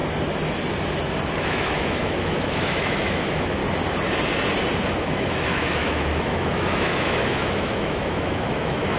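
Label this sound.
construction site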